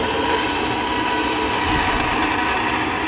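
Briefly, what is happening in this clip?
Bandsaw running steadily as its blade rips a thin veneer strip off a white oak board fed against a single-point fence: a steady whir with a few faint whining tones.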